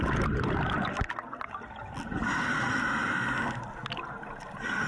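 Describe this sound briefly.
Scuba diver breathing underwater through a regulator.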